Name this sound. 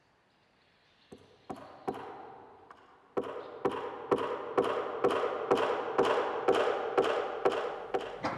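knocking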